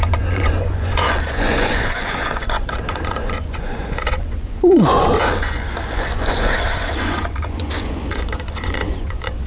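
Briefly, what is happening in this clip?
Spinning reel being cranked to bring in a hooked fish.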